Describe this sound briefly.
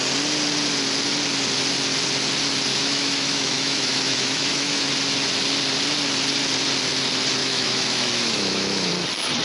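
Super Stock pulling tractor's turbocharged diesel engine under full throttle, heard from on board.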